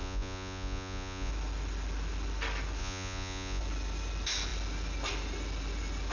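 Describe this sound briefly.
Drilling rig machinery running with a loud, steady low drone.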